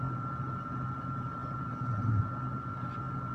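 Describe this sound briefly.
Electric fan running.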